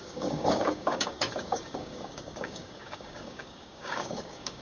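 Steel tire chain clinking and rattling as it is lifted and draped over a garden tractor's rear tire: a sharp clink at the very start, a run of link rattles over the next couple of seconds, and another short burst near the end.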